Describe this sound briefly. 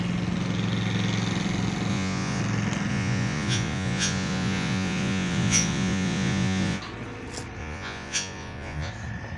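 An engine idling steadily, with a few sharp knocks over it.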